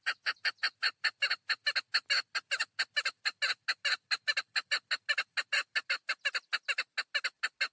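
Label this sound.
chukar partridge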